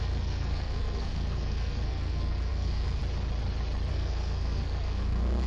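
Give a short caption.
Light aircraft's engine and propeller droning steadily in flight.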